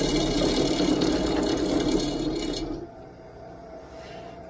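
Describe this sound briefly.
Drill press running with an end mill cutting into a metal plate on a cross-slide table.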